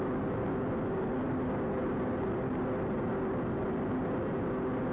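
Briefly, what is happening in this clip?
Twin electric motors and propellers of an AtomRC Swordfish FPV plane in cruise, heard on board as a steady multi-tone drone mixed with wind rush.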